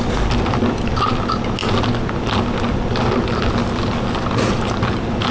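Ice cubes clattering against each other and the plastic cup as a drinking straw stirs an iced latte, a quick irregular run of crunchy clicks.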